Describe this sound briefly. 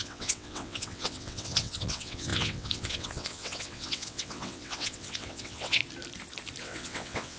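A Maltese dog gnawing a hard dog chew: irregular wet clicks and crunches of teeth on the chew, close up.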